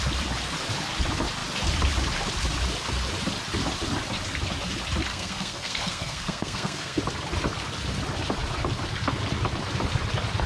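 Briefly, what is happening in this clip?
Water pouring and splashing down a well shaft from the clay pots of a bull-driven Persian wheel.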